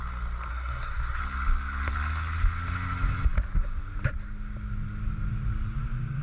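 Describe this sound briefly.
1988 Nissan Terrano's engine running as the SUV drives off-road, its pitch rising and falling with the throttle.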